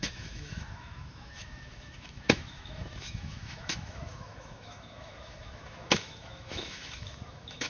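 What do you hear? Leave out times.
Long-handled hoe chopping into grassy soil.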